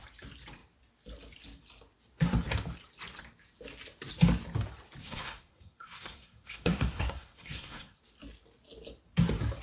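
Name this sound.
water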